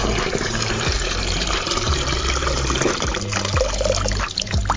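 Water pouring in a steady stream from an outdoor standpipe tap into a 10-litre enamelled iron bucket of dry corn kernels, splashing as the bucket fills to the top.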